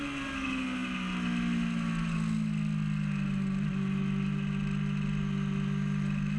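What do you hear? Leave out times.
Yamaha R6 600cc inline-four sportbike engine at high revs, heard from on board.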